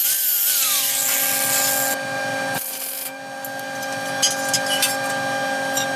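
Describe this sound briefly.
MIG welding on steel plate: the arc crackles in several separate bursts of tack welds and short beads, over a steady hum that runs between them.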